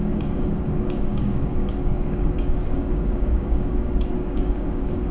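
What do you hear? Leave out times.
Sharp, irregular clicking at a computer desk.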